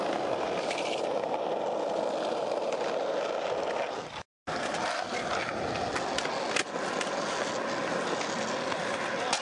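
Skateboard wheels rolling over rough asphalt, a steady gritty rumble. It breaks off for a moment a little before halfway, then runs on with a few sharp board clacks, most of them near the end.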